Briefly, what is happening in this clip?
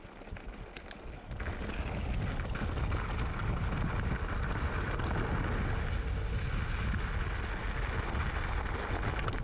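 Mountain bike rolling fast down a loose, rocky trail: wind rumbling on the microphone together with tyre noise on gravel and stones, and frequent clatters and knocks as the bike hits rocks.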